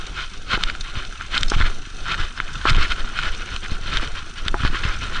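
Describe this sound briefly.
Mountain bike ridden downhill over rough grassy ground: tyres rumbling and the bike rattling, with frequent sharp knocks over bumps and wind noise on the microphone.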